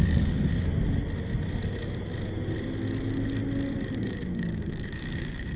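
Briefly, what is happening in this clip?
Vehicle engine and road rumble while driving along a city street.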